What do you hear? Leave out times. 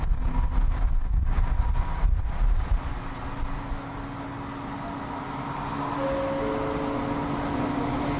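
Diesel railcar running with a steady high whine over a low engine rumble at the station.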